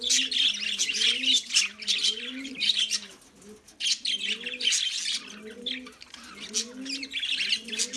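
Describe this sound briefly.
A flock of budgerigars chattering, with dense overlapping chirps and warbles.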